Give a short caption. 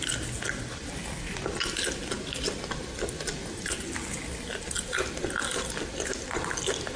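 A person eating steamed snake close to the microphone, biting and chewing with many irregular crunches.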